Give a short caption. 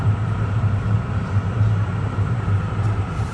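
A steady low mechanical hum that keeps up without a break, with a fainter higher tone held over it.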